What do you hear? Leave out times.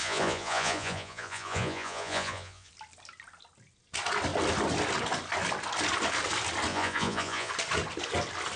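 Water running and splashing, like a bathtub being filled, in two stretches.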